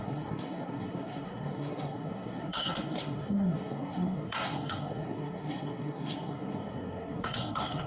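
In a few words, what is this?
spoon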